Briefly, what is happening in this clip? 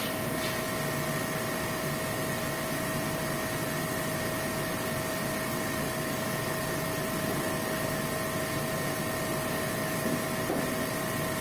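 Steady machine hum with several fixed tones.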